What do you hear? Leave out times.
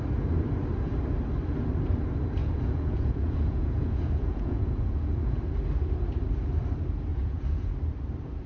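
Interior running noise of a Stadler Variobahn tram on the move: a steady rumble from the wheels on the rails and the running gear.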